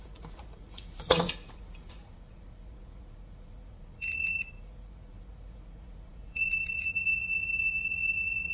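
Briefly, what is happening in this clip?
A few clicks and taps of test probes.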